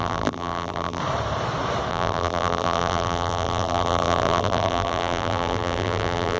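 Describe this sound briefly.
A city bus's diesel engine idling with a steady low rumble.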